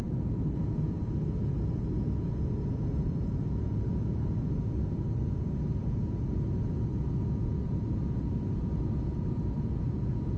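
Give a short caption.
Steady cabin noise of a Buddha Air turboprop airliner in flight.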